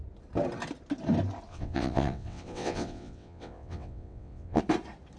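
Rusty scrap iron pieces knocking and clanking against each other as they are handled and set down, a string of separate clatters with a sharp double clank near the end.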